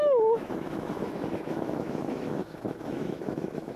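Fat bike's wide knobby tyres rolling over crusted snow on lake ice: a steady, grainy noise, with some wind on the microphone.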